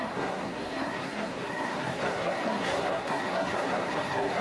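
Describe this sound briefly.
Spirit Fitness treadmill running, a steady high whine from its motor over the rumble of the moving belt.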